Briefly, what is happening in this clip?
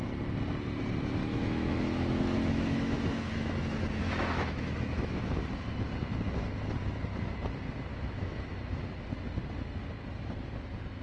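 An Aprilia Tuono motorcycle's engine under way, heard from on the bike together with wind rush.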